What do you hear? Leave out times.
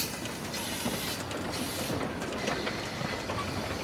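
Amemiya No. 21 narrow-gauge steam locomotive and its coaches running past, wheels clicking over the rail joints.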